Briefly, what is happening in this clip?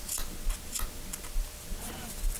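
Small crisp clicks and crinkles of a narrow quilling paper strip being pinched, rubbed and bent between the fingertips as it is shaped into a curve: about a dozen sharp, irregularly spaced ticks.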